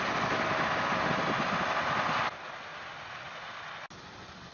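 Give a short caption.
Heavy-haulage MAN truck pulling a loaded multi-axle lowboy trailer, its diesel engine and tyres growing louder as it approaches and passes close by.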